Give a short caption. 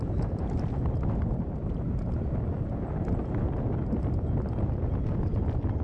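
Wind rumbling on the microphone of a camera riding on a road bike at speed, with a steady clatter of small knocks and rattles from the mount over the road surface.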